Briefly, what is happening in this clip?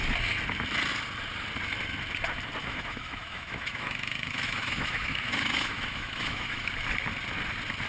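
KTM dirt bike's engine running steadily while the bike is ridden along a dirt trail.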